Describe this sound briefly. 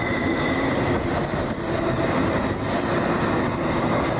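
Double-stack intermodal freight train's well cars rolling past close by: a steady loud rumble and rattle of wheels and cars, with high wheel squeals coming and going at several pitches.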